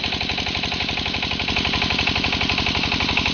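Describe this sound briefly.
An engine running steadily nearby with a fast, even knocking beat.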